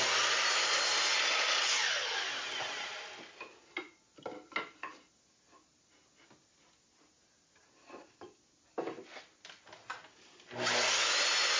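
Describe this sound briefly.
Table saw fitted with a glue-line rip blade running and ripping a board lengthwise.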